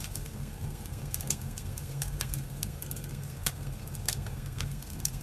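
Wood campfire burning: irregular sharp pops and crackles over a steady low rumble of the flames.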